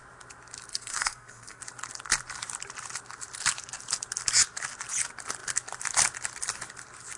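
A 2013 Panini Rookies & Stars card pack's wrapper being torn open and crinkled: a run of crackling rustles starting about half a second in and continuing to near the end.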